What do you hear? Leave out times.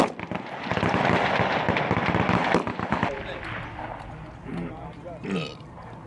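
Rifle shots from a firing line of many shooters.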